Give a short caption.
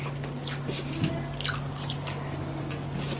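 Close-miked mouth sounds of a person eating French fries and a burger, chewing and biting with many short wet clicks and smacks scattered throughout, over a steady low hum.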